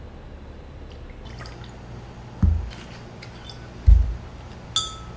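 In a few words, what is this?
cocktail stirring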